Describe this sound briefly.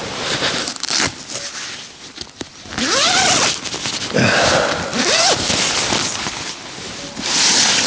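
Tent zips being pulled in several separate strokes while a wild-camping tent is being packed away.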